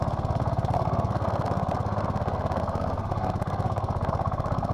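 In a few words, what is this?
boat engine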